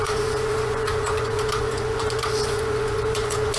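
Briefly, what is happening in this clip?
Typing on a computer keyboard.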